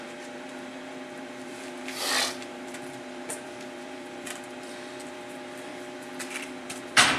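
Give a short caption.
Steady electrical hum, several even tones held level throughout, typical of an AC arc welder's transformer switched on and idling.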